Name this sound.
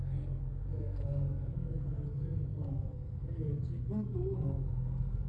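car engine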